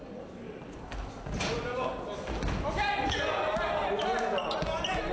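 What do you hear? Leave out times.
Basketball bouncing on a hardwood gym floor in separate sharp knocks, with several men's voices shouting and calling loudly in a large echoing hall.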